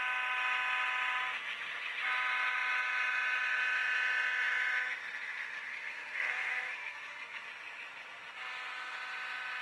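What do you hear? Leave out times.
Model diesel locomotive's sound decoder blowing a multi-chime air horn in the grade-crossing signal: two long blasts, a short one.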